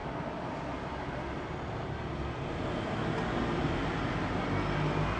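Road traffic: a steady hum of passing vehicles, with one vehicle's engine growing louder through the second half as it draws closer.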